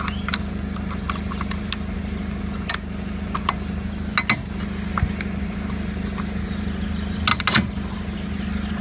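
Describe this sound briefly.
Car engine running steadily, a constant low drone.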